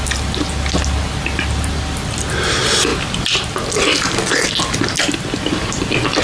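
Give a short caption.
Close-miked eating of fufu and chicken stew by hand: wet chewing and mouth noises, with many short sharp clicks scattered throughout.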